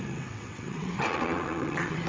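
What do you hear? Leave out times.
Truck tyre changer machine running with a low steady hum.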